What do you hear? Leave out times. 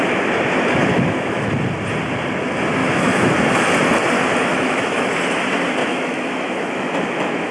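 Class 50 diesel-electric locomotive, with its English Electric 16-cylinder diesel, hauling coaches through the station, heard as a steady mix of engine and rail noise on a camcorder microphone.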